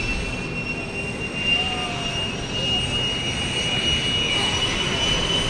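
Airbus A350-1000's Rolls-Royce Trent XWB turbofans running up for takeoff: a steady jet rumble with a high whine that slowly rises in pitch as the aircraft begins its takeoff roll.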